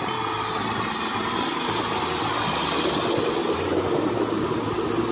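Kubota M6040SU tractor's diesel engine running steadily under load as the tractor drags through the mud of a flooded rice paddy.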